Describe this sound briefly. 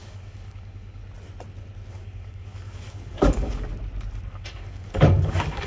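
Debris in a dumpster being shifted and stepped on.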